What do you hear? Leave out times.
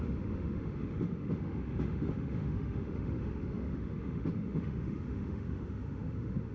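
Empty container flat wagons of a freight train rolling past.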